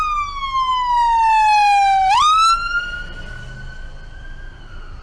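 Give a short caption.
Police siren on a California Highway Patrol Chevy Tahoe. It wails in slow sweeps.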